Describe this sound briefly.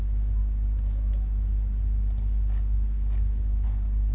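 Steady low electrical hum on the recording, with faint, irregular clicks of a computer mouse being clicked.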